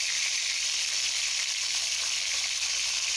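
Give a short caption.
Three whole salted fish frying in hot oil in a small pan.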